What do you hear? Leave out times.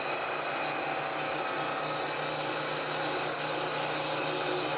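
Vertical milling machine cutting a cast iron casting: a steady spindle hum under the noise of the cutter on the iron.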